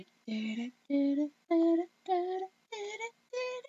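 A woman singing a short wordless tune: about seven brief held notes in a row, each moving to a new pitch, with a laugh near the end.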